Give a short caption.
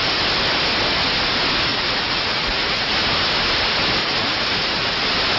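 Loud, perfectly steady hiss of static noise filling the soundtrack.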